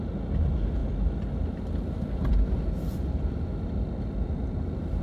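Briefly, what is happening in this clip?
Low rumble of a car's engine and tyres heard from inside the cabin as the car pulls slowly away.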